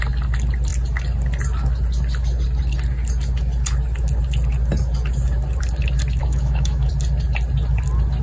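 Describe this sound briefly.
A cat eating shredded chicken from a plate: many small wet chewing and smacking clicks, scattered irregularly over a steady low hum.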